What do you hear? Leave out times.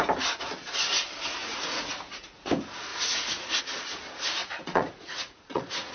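Wide filler knife scraping two-part body filler across a plywood cabinet top.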